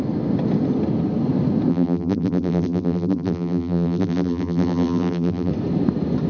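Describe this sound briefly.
Steady rumble of an Airbus A320 rolling on the ground, heard inside the cabin: engine noise and landing-gear rumble with a faint high whine.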